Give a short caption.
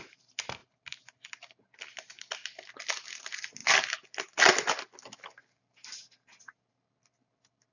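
Hockey trading cards being handled and slid against each other: scattered clicks and taps of card stock.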